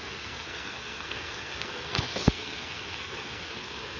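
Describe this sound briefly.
Steady rush of running water.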